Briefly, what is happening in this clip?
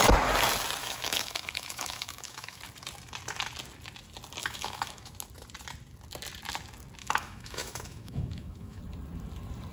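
A car tyre rolling over a small box of frosted cornflakes.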